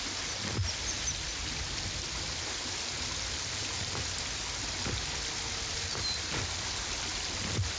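Steady outdoor ambience: a soft, even rushing hiss with a few faint, short high chirps. Two soft low thumps, one about a second in and one near the end.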